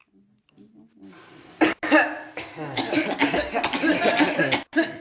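Loud, fast human coughing with throat clearing, with a brief gap about two seconds in, cut off abruptly near the end.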